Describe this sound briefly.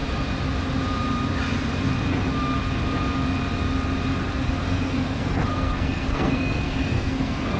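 John Deere 350D LC excavator's diesel engine running steadily with a thin higher whine over it.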